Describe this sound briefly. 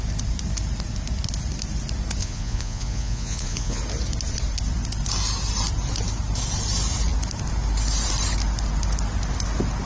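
Wood campfire burning in a steel fire ring, with a steady hiss and frequent irregular crackles and pops from the burning sticks.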